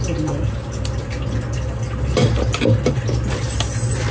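Thin plastic carry bag rustling and crinkling as it is handled and reached into, with two sharper crackles about halfway through, over a steady low hum.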